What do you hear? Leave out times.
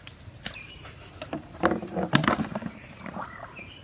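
Rural outdoor ambience.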